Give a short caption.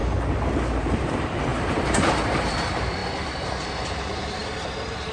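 Motor grader driving past on a gravel road: a heavy diesel rumble with rattling.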